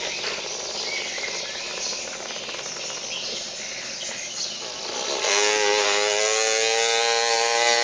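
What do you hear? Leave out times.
A small child imitating a chainsaw with the voice.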